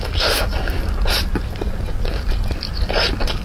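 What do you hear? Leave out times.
Close-miked biting and chewing of a sauce-coated chicken drumstick: irregular bites and wet chewing sounds, with an occasional crunch.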